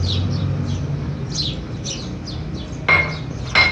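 A wooden spoon stirring a custard mixture in a metal pan, knocking sharply against the pan twice near the end, each knock with a short metallic ring. Birds chirp through it all, with quick falling chirps several times a second.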